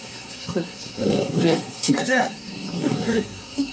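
Indistinct voices talking briefly, over a steady high chirring of night insects.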